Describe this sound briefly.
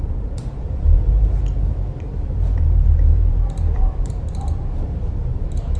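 Computer mouse and keyboard clicks, scattered and sometimes in quick little runs, over a steady low hum.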